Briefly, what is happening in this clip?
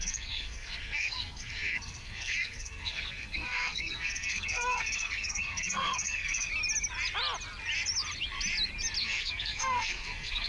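A busy chorus of wetland birds calling over one another.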